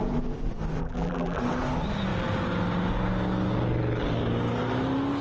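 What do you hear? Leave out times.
EH Holden's 350 small-block Chevrolet V8 running under load and revving through the gears: its pitch climbs repeatedly and drops back at each change.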